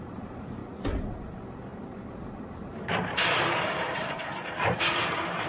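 Feed pellets poured from plastic buckets into a metal feed bunk, a loud rushing rattle starting about two and a half seconds in and a second pour about four and a half seconds in. A dull thump comes about half a second in.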